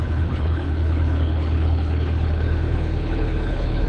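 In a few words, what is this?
boat engine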